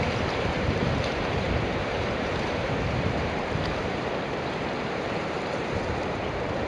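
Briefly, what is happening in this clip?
Steady rushing of turbulent water as the Severn Bore tidal surge floods up the river, with wind rumbling on the microphone.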